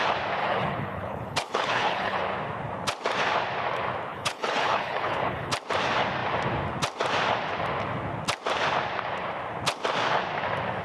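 Ruger SR9c compact 9mm pistol firing eight shots, about one every one and a half seconds, each followed by a long, fading echo.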